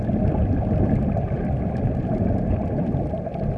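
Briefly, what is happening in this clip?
Steady, muffled underwater noise heard through a waterproof camera housing: a low rumble with air bubbles from divers' and helmet air supplies.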